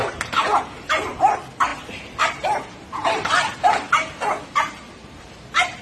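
Small dogs barking over and over, two or three short barks a second, breaking off about four and a half seconds in, with one more bark near the end.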